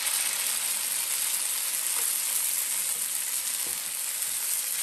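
Banana ketchup sizzling steadily in a hot nonstick wok, hitting the oil and the sautéed garlic and onion.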